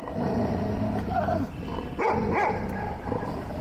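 A dog growling low and steadily, then barking twice in quick succession about halfway through, at a face-off with another dog.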